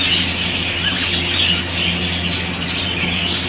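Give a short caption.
Exhibition budgerigars chattering continuously, a dense run of chirps and warbles over a steady low hum. The sound drops out abruptly for an instant a few times.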